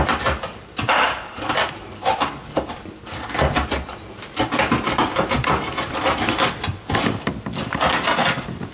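Kitchen knife chopping fried bacon on a wooden cutting board: a run of irregular knife strikes on the board, several a second, the sharpest about half a second in.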